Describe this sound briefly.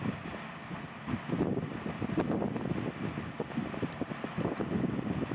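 Steady running of a truck-mounted crane's engine, with scattered sharp knocks of hammering on wooden roof trusses.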